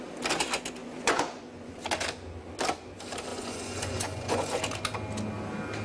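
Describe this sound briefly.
Clicks and clatter of buttons pressed on a video tape editing controller, several in quick succession.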